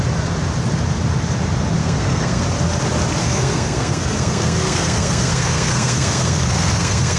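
Vehicle engine running steadily under a low rumble as it drives through mud and puddles, heard from inside the cab, with a hiss of wet tyres and water that grows louder in the second half.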